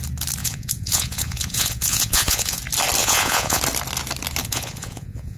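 Foil wrapper of a Topps Chrome baseball card pack being torn open and crinkled by hand: a dense crackling rustle that dies down about five seconds in.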